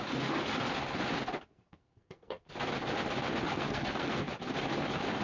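Coconut water sloshing and splashing inside a large plastic fermenter bottle shaken hard by hand to dissolve sugar settled on the bottom. The shaking stops for about a second, one and a half seconds in, then starts again.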